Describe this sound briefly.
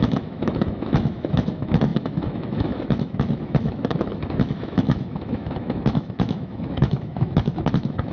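Aerial firework shells bursting in quick succession.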